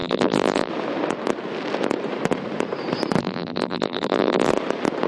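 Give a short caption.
Fireworks display: a dense run of bangs and crackles from bursting shells.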